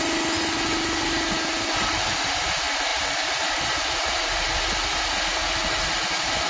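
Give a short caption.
Three-head CNC wood lathe cutting three spinning wooden balusters at once: a steady hiss of wood being shaved over a low, even machine hum.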